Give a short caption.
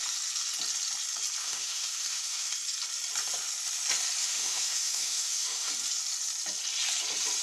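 Tilapia pieces sizzling in hot oil in a nonstick wok, with metal tongs clicking and scraping against the pan as the fried fish is lifted out.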